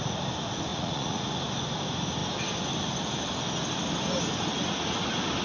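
Steady, faint insect chorus of crickets or cicadas, a continuous high-pitched drone with no breaks, over a low steady rumble.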